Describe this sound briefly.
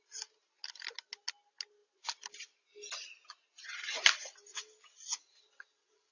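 Page of a hardcover picture book being turned and the book handled: scattered light paper clicks and crinkles.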